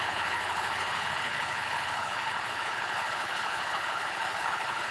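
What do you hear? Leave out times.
A 2018 Harley-Davidson Street 500's liquid-cooled V-twin being started: a few clicks.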